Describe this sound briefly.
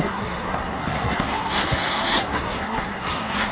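Footsteps of a walker on a dirt woodland path: irregular soft thuds and knocks, with handling noise from a handheld camera.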